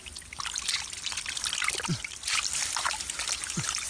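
Hands scooping and sloshing through shallow liquid mud and water, with irregular wet splats, trickles and short gurgles. The loudest splash comes about two and a half seconds in.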